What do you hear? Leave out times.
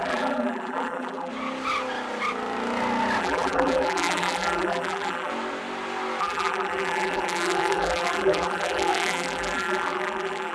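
A car's engine held at high revs, its pitch rising and falling, with the tyres spinning and screeching on pavement.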